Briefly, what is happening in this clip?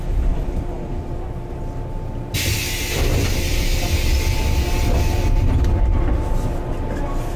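Inside a JR Kyushu 415 series electric train car standing at a station: a steady low rumble with a constant hum from the car's onboard equipment, and a few faint knocks.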